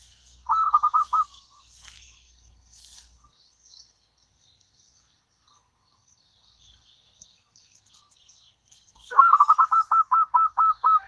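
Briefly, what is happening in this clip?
Zebra dove cooing.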